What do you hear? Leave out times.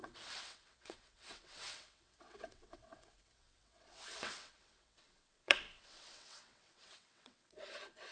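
Metal lathe apron gearbox being handled on a wooden bench.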